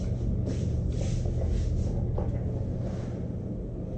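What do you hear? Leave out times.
Steady low rumble and hum.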